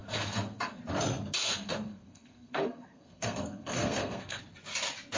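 Irregular light knocks and clinks as small kitchen items are picked up off a tabletop and set on a steel plate, each with a short metallic ring.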